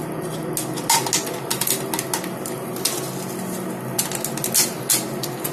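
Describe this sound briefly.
Scattered clicks and light knocks of a homemade airsoft rifle's hard plastic and metal parts being handled and fitted together by hand.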